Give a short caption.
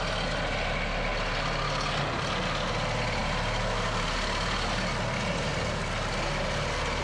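Walk-behind roller compactor's engine running steadily as the machine compacts the soil of the footings.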